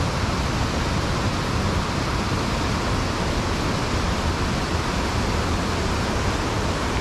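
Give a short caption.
Steady, loud rush of fast-flowing water from a river cascade or waterfall.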